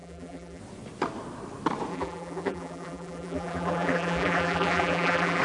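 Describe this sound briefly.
Three sharp tennis-ball strikes on rackets in a short rally.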